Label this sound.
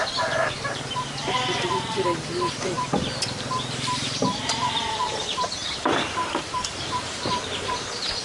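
livestock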